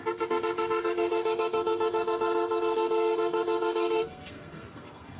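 Two-tone vehicle horn sounded in a fast run of short pulses, several a second, for about four seconds, then cut off abruptly.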